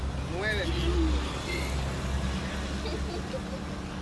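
Low, steady rumble of a motor vehicle engine idling, with a brief faint voice about a second in.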